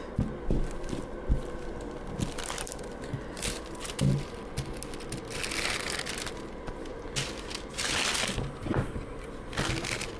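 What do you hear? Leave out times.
Hands working a sheet of air-dry clay with a small roller pin: a few light knocks and several short rustling swishes.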